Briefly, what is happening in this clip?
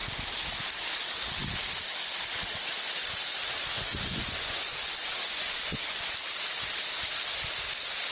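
Fast stream water rushing and spilling over a water-filled flood barrier, a steady hiss of flowing water.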